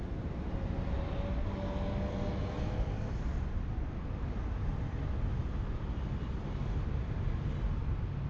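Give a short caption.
Passenger train passing at speed behind a diesel-electric locomotive: a steady, loud low rumble of the train running past.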